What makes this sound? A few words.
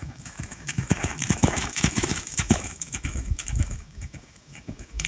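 horse hooves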